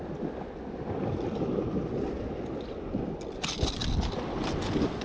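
Sea waves washing against a rocky shore, with wind on the microphone. Starting about three and a half seconds in, a short run of sharp clicks and rustles comes as the landed fish is picked up off the rock.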